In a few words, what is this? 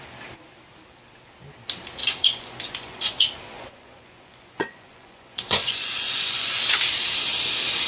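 gas torch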